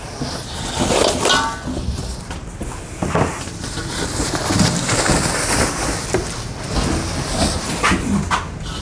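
Plastic wrap and cardboard packaging rustling as parts are handled and lifted out of a shipping box, with a few knocks and a louder clunk near the end.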